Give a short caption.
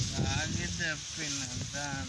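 A man's voice speaking in short, broken phrases.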